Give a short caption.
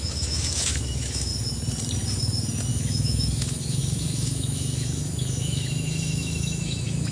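Outdoor ambience.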